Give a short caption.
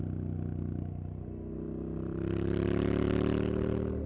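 Motorcycle engine pulling through the gears: its pitch climbs under throttle and drops back at each shift, several times over, with bursts of rushing noise at the higher revs and a few sharp clicks.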